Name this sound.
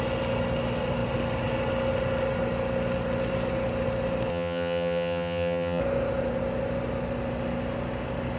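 arc welder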